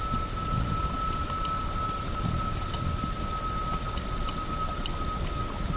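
Night insects, likely crickets, chirping in a regular series of short high chirps about once a second, growing louder about halfway through. Underneath are a steady thin tone and a low hiss.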